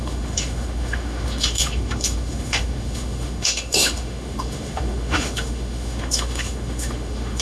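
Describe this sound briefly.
Eating at a meal: many short, scattered clicks and taps of forks on plates along with chewing and mouth sounds, over a steady low hum.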